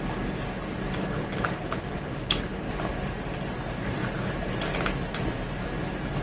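Kitchen scissors cutting into the shell of a king crab leg: a few faint, sharp clicks and snips. The clearest is about two and a half seconds in, and three come in quick succession around five seconds.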